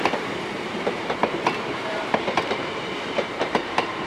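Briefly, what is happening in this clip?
Narrow-gauge train rolling past, its wheels clicking over the rail joints in a steady run of sharp clicks over a rumble.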